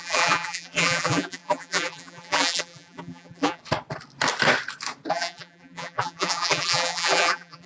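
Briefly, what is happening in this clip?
Wrappers of 2017-18 Upper Deck SP Authentic hockey card packs being torn open and crinkled by hand, in short irregular bursts, with cards handled between them.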